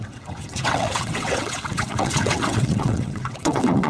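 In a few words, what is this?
fish splashing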